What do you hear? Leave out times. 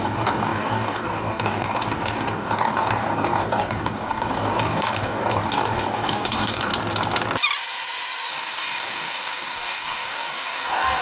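Engine coolant draining from the radiator's drain petcock, running through a funnel into a plastic drain pan, with scattered clicks and handling noise from the petcock and funnel.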